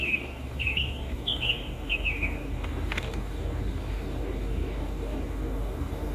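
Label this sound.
bird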